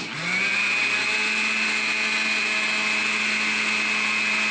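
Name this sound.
blender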